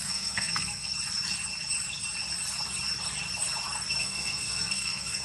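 Steady high-pitched drone of insects in the trees, one unbroken tone with overtones, over a low background hum and a few faint clicks.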